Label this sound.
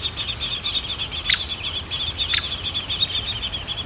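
woodpecker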